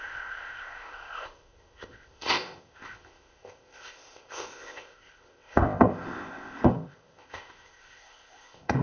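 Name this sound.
hand plane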